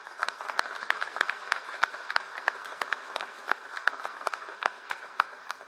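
Audience applause that starts suddenly, with one close pair of hands clapping sharply about three times a second above the rest. It dies away near the end.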